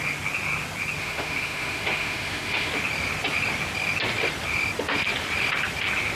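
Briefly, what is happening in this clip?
Crickets chirping steadily in the night, with footsteps on wooden boardwalk planks coming closer.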